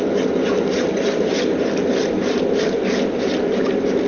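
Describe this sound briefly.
Red-hot forged steel hot cut hardy being quenched in a bucket of water, held in tongs. The water boils violently against the steel: a loud, steady rumbling boil with fast crackling pops all through it.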